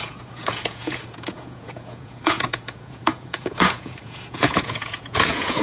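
Hands handling a doll's cardboard and plastic box: scattered small clicks and taps, two sharp snaps a little over a second apart midway, then a short rustle of packaging near the end.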